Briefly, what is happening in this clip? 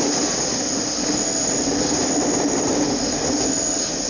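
Motorcycle riding at speed, heard from a bike-mounted camera.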